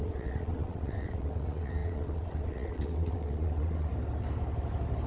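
Steady low rumble of an LNG carrier's machinery and exhausts heard around the funnel casing.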